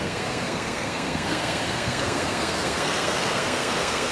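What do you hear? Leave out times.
Steady rush of water pouring through leaking lock gates into the lock chamber, growing slightly louder.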